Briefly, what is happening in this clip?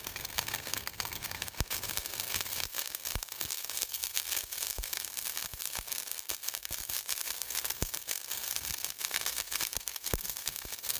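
Inoue Gangu Enka 'Asagao Susuki' handheld sparkler burning.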